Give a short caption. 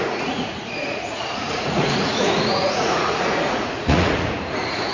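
Electric RC short-course trucks racing: high motor whines rising and falling as they speed up and slow down, with several sharp thuds spread through as they land jumps or hit the track boards.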